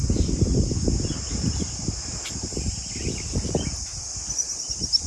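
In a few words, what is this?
wind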